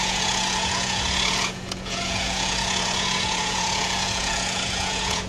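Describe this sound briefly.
Toy RC car's small electric drive motor and gears whirring as it drives across a tiled floor, in runs broken by four brief stops. The whine rises each time it pulls away again.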